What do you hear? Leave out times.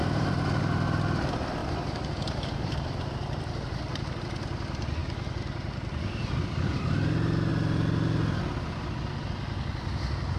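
Honda Shadow 750's V-twin engine running as the motorcycle rides along, with wind and road noise. The engine note shifts several times.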